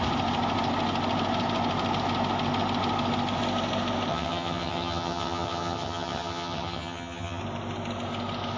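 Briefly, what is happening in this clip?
Ghazi tractor's diesel engine running steadily under load, driving a wheat thresher, together with the thresher machine running.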